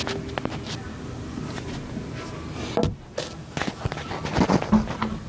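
Scattered clicks, knocks and rustling in a small room, with one sharp, loud knock about two and a half seconds in and a cluster of knocks about four and a half seconds in.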